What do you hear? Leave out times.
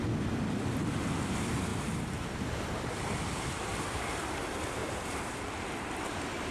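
Wind gusting on the microphone over waves washing on the beach: a steady rushing noise that swells and eases.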